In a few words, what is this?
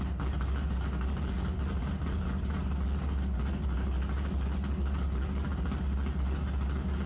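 car engine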